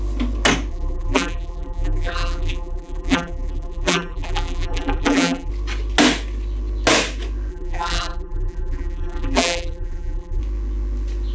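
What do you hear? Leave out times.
Hands working on a steel PC tower case and its cables: about a dozen sharp, irregularly spaced clicks and knocks, with a few short rustles between them.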